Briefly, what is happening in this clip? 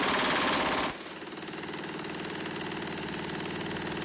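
MG-42-pattern belt-fed machine guns firing long, continuous bursts at their very high rate of fire, about 1,500 rounds a minute, in several clips back to back.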